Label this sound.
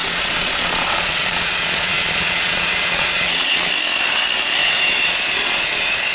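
hand mixer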